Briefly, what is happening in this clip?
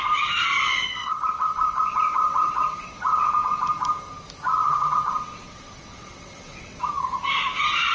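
Zebra dove (perkutut) cooing.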